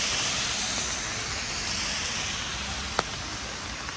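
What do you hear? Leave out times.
Steady rain with the hiss of car tyres on a wet street.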